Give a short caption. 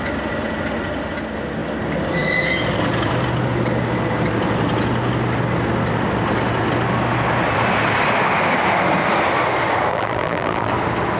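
Class 37 diesel locomotive's English Electric V12 engine running steadily as it slowly moves a test train along the track.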